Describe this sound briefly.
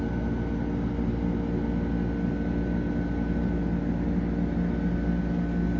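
Steady hum of running reef-aquarium pumps, several constant tones over a soft, even hiss.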